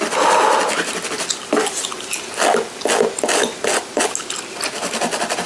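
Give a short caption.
Gum chewing and smacking close to the microphone: irregular short smacks and clicks.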